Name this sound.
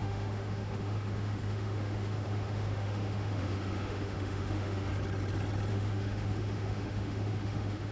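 tractor engine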